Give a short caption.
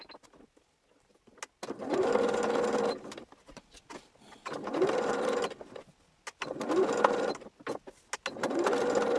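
Electric domestic sewing machine stitching through patchwork fabric.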